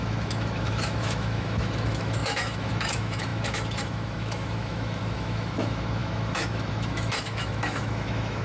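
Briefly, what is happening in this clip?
A sawmill's engine runs steadily with a constant hum.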